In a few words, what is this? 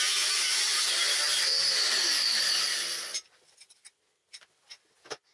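angle grinder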